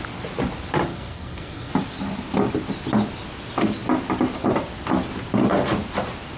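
A dozen or so irregular light knocks and clicks, bunched in the second half, from hands handling the model airplane as the plastic canopy hatch is fitted onto the balsa fuselage.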